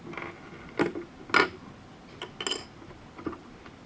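Plastic Lego pieces being handled and set down, making about half a dozen sharp clicks and taps against a wooden tabletop.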